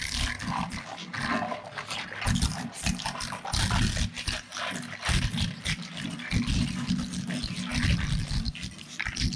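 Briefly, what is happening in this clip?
Twin-shaft shredder's toothed cutters chewing up a hard plastic toy scooter: dense cracking and crunching of breaking plastic over the steady hum of the machine.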